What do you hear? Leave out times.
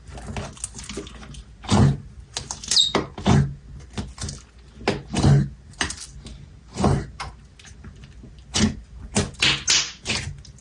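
Clear glue slime with a foam-bead top being pulled from its tub, pressed and stretched by hand: irregular sticky clicks and small pops, some much louder than others.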